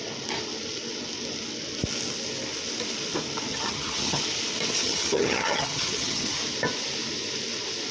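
Shredded cabbage frying in oil in a steel pot, sizzling steadily as a steel spoon stirs the spices through it. The spoon clinks sharply against the pot about two, five and seven seconds in, with a brief scrape at around five and a half seconds.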